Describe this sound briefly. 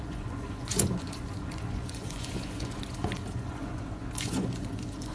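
Marinated diced raw chicken being spread by gloved hand onto an air fryer basket rack: a few brief, soft wet handling sounds and taps, scattered through, over a steady low hum.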